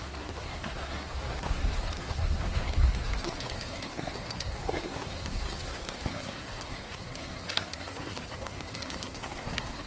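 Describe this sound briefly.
Spicy seafood ramen broth boiling in an open pot on a portable butane stove: a steady bubbling hiss with many small pops and clicks. A low rumble comes and goes underneath.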